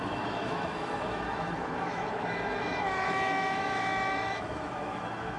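Crowd noise with air horns blowing. One long horn chord of several notes holds for about a second and a half past the middle.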